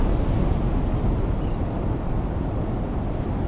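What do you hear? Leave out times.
Ocean surf breaking and washing against shoreline rocks.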